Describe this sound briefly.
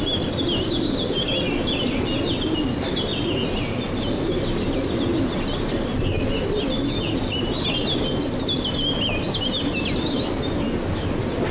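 Songbirds chirping and singing over a steady low outdoor background.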